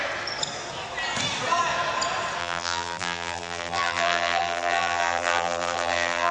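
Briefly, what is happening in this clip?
Basketball bouncing on a hardwood gym floor, set against many spectators talking and calling out at once in a large, echoing hall.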